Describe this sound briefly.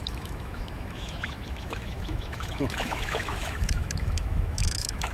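A hooked trout thrashing at the river's surface, splashing the water in a string of short, sudden splashes that grow louder.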